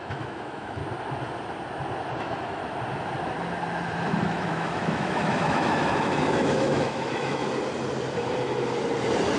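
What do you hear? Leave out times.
Eight-car JR Kyushu 811 series electric train, two four-car sets coupled, approaching and running past.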